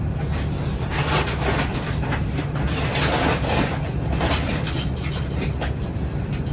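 Rustling and handling of a full plastic bag of clothes as it is taken out, in irregular bursts over a steady low hum.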